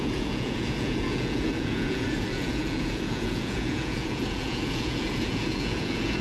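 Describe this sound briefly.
Passenger coaches of an arriving train rolling past, a steady rumble of wheels on the rails.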